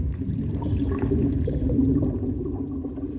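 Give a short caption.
Underwater water noise: a deep, steady rumble that slowly fades.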